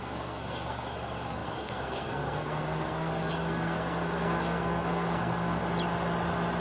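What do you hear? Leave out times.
Vehicle engine idling with a steady hum.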